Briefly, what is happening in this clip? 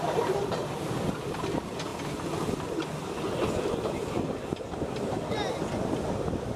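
Open passenger wagons of a small railway rolling along the track: a steady rumble and rattle of wheels on rails.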